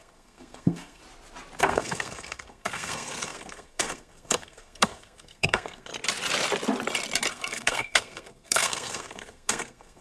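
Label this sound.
stones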